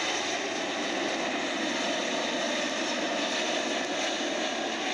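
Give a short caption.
Jet engines of a Boeing 777 twin-engine airliner on final approach.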